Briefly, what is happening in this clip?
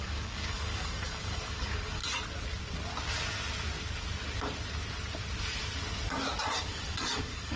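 Stir-frying in a metal wok: a steady sizzle of food cooking in the pan while a metal spatula scrapes against the wok.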